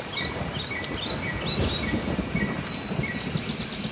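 Outdoor nature ambience: a bird repeating a short chirp about twice a second over a steady high insect buzz, with uneven low rumbling underneath.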